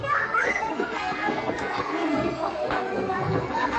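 A group of young children chattering and calling out, many high voices overlapping at once.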